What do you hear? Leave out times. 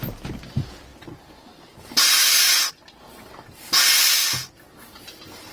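A hand-pumped vacuum oil extractor being worked.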